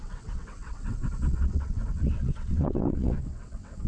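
A dog panting rapidly, over a low rumble, with a louder burst of low noise about three seconds in.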